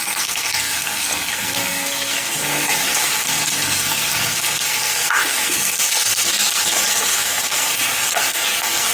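Cabbage and gram-flour kofta batter frying in hot oil in a kadai: a steady sizzle with small crackles as pieces are dropped in by hand. A single sharp click about five seconds in.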